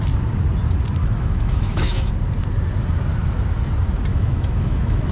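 Steady street traffic rumble, with light metallic clicks of steel tongs against the wire grilling racks of squid over charcoal. A brief hiss a little over one and a half seconds in.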